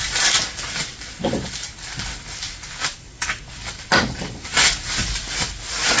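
Bubble wrap rustling and crinkling as it is handled and pulled off a helmet, with a few sharp crackles, the loudest about three and a half seconds in, and denser rustling near the end.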